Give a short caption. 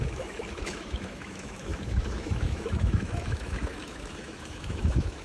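Water running in a narrow stone-lined channel.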